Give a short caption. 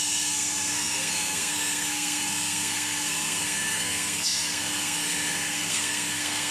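DJ-F365E automatic edge banding machine running: a steady mechanical hum with a higher whine and an airy hiss, and a few light clicks along the way.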